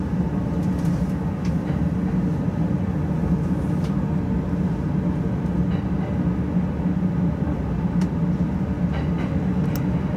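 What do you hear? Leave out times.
Running noise heard inside an E231 series double-deck Green car as the train pulls away from a station: a steady rumble of wheels on rail.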